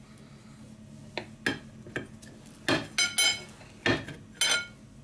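Steel knife slicing a firm chocolate agar jelly, its blade knocking and clinking against the china plate beneath. About eight sharp clinks, several ringing briefly, most of them between about three and five seconds in.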